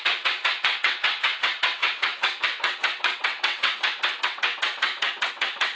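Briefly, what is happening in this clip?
A sheet of cardstock held into a spinning five-bladed ceiling fan.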